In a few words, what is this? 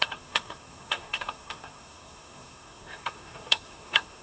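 hand tool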